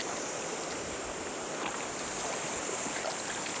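Steady rush of a fast, shallow river current.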